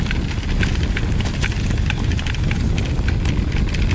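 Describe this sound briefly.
Mountain bike riding fast down a rough track: wind buffeting the camera microphone over the rumble of the tyres, with many small clicks and rattles from the bike and stones.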